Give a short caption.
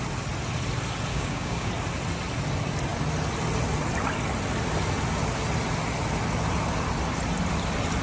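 Gentle sea surf washing in over a flat sandy beach at the water's edge: a steady hiss of small breaking waves and foam.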